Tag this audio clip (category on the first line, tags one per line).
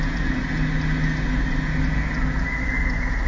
Soundscapes > Nature
modified-soundscape
field-recording
raspberry-pi
nature
weather-data
phenological-recording
alice-holt-forest
sound-installation
Dendrophone
natural-soundscape
soundscape
data-to-sound
artistic-intervention